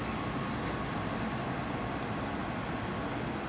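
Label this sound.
bird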